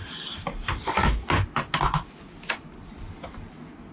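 A large cardboard game board being lifted and handled: a scatter of light knocks and taps, with some cardboard rubbing.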